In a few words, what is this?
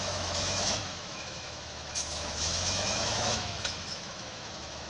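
truck engine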